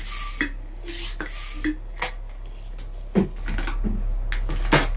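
Twisted latex balloons handled and rubbed between the hands: short squeaky rubbing at first, then a few light clicks and taps.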